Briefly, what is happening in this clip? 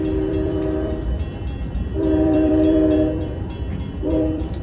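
Train air horn sounding four blasts, long, long, short, long: the standard grade-crossing signal.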